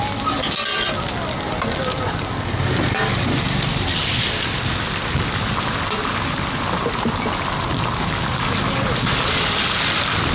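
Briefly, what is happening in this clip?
Beaten egg sizzling on a hot flat-top griddle.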